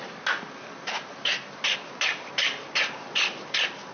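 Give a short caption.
Screw-on end cap of a microphone's tube-shaped travel case being twisted open by hand.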